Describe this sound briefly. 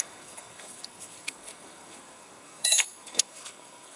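Socket ratchet wrench clicking as it loosens the bolts of a Toyota VVT-i engine's timing chain tensioner plate.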